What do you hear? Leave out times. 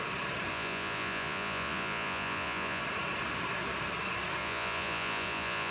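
Boeing 737-800's CFM56-7B turbofan engines running at taxi power, a steady jet hum with a high whine.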